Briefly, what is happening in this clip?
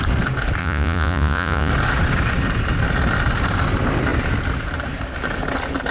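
Mountain bike riding down a dirt trail, heard from a GoPro on the rider: wind buffeting the microphone over the steady running noise of the bike and tyres.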